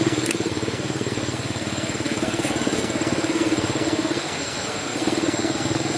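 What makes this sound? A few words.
engine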